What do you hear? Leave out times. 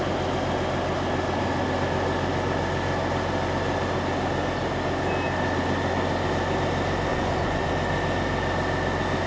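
DR1A diesel multiple unit's diesel engine starting.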